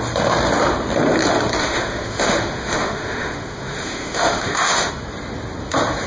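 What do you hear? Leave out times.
A white disposable protective coverall being torn and pulled off the body, in a series of short rustling, ripping bursts with pauses between them.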